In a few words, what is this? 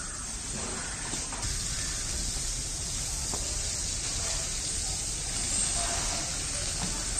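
water hose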